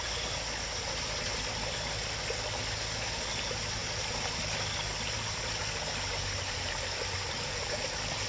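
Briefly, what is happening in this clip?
Water trickling steadily.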